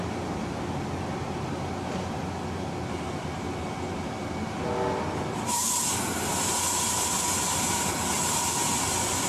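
VRE commuter train standing at the platform with a steady low rumble. About four and a half seconds in there is a brief tone, then a sudden loud hiss that lasts about four seconds and fades.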